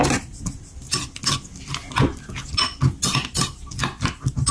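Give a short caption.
A metal spoon clinks and scrapes against a ceramic bowl while stirring a chunky vinegar, chili and onion dipping sauce, with many short sharp clicks.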